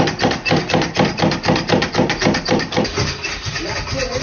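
Zyliss plunger chopper being pumped rapidly to mince garlic: a fast, even run of plastic clacks, about five or six a second, that stops about three seconds in.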